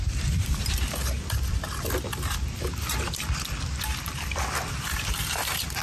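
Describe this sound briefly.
Metal spoon stirring and scraping in a small bowl of wet chili sauce.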